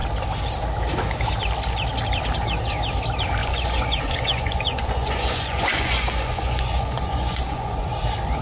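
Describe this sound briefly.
Small birds chirping in rapid, ticking trills over a steady low background noise.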